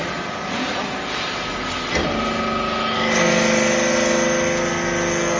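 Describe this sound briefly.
Hydraulic metal-sawdust briquetting press at work, its pump running with a steady tone as the ram drives down to compact metal chips into a briquette.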